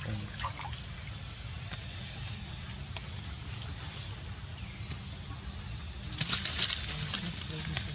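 Outdoor forest ambience: a steady high-pitched insect drone over a low rumble, with a brief burst of crackling rustle about six seconds in.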